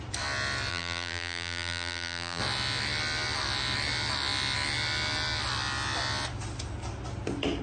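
Electric hair clippers running steadily, shaving the sedated cat's fur before the spay, with the pitch wavering in the middle; they switch off about six and a half seconds in, and a short sharp click follows near the end.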